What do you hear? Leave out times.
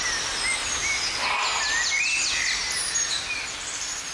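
Forest ambience of small birds chirping, whistling and trilling over a steady background hiss, with a few louder calls.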